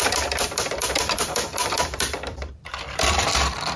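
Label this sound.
toy crane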